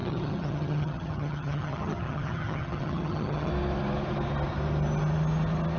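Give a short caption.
Road traffic: motor vehicle engines running and passing, a steady low rumble whose engine note rises and falls.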